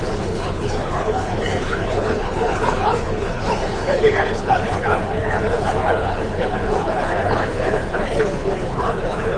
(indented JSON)
{
  "title": "from/behind window, Novigrad, Croatia - summer morning, trumpet",
  "date": "2015-07-18 11:21:00",
  "description": "high summer, bright lights ... below the window murmur of people at the cafe and restaurant, trumpet comes from one of the sealing boats",
  "latitude": "45.32",
  "longitude": "13.56",
  "timezone": "Europe/Zagreb"
}